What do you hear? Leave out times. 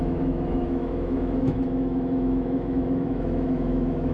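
Kubota tractor's diesel engine running steadily under load with the snowblower working, heard from inside the cab.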